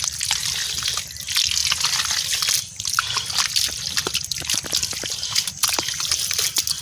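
Hands digging and scooping through soft, wet mud: irregular wet squelches and splats.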